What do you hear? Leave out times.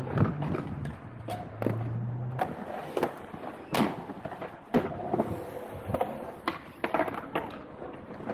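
Aggressive inline skates rolling on a concrete skatepark, with a series of sharp clacks and knocks from skate landings and contact with the concrete ledge.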